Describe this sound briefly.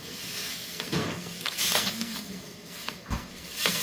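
Chopped vegetables and onion pieces slid off a cutting board into a stainless steel pot of bubbling broth: knocks and clatters.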